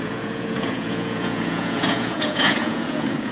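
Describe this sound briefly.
JCB loader's diesel engine running under load as its front bucket pushes and spreads gravel along the road edge.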